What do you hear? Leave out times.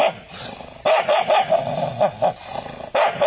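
Stray dogs barking at their own reflection in a mirror, taking it for another dog.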